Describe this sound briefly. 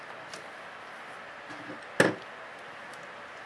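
Sharp plastic clicks and snaps as an HP Pavilion TouchSmart 15 keyboard is pressed down into the laptop's top case and its edge clips seat.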